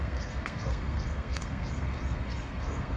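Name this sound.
bird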